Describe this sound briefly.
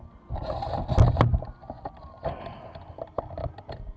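Handling noise from a camera tripod being lowered and adjusted: scattered clicks and knocks with a few short scraping rustles.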